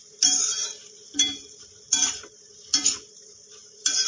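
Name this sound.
stir-frying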